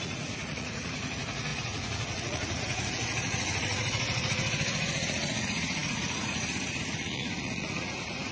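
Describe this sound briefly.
Street traffic, cars and motorcycles passing, mixed with the indistinct voices of a gathered crowd.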